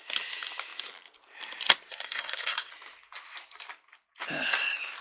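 A chair-assembly hardware packet crinkling and rattling as it is handled, with small metal parts clinking inside. There is a sharp click about two seconds in.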